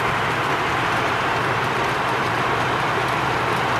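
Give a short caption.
1979 Pontiac Trans Am Special Edition cruising at a steady speed, heard from inside the cabin: a steady engine drone with road noise, no revving.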